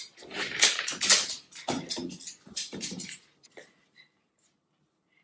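Cavalier King Charles spaniel growling and barking in play, mixed with knocks and rattles of a plastic takeout container, falling to near silence about three seconds in.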